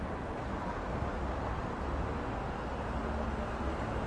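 Steady road traffic noise: a dense rumble of passing vehicles with no break.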